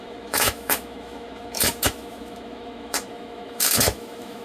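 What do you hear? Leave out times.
Metal objects clinking and clanking at irregular intervals, a few ringing briefly, over a faint steady hum.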